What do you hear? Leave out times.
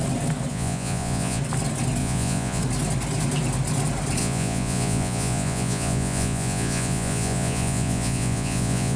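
Classic Chevrolet C10 pickup's engine running at a steady idle through its exhaust as the truck rolls slowly away.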